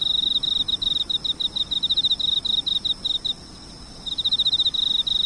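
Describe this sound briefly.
Cricket chirping in fast trains of high pulses.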